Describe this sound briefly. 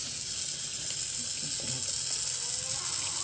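A spoon mixing thick guava chutney and its tempering in a steel bowl, over a steady hiss.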